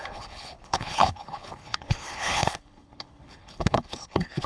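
Handling noises while a McCulloch Mac 10-10 chainsaw is refilled: scattered clicks, knocks and scrapes from the saw's cap and the gas cans. A short hiss comes about two seconds in.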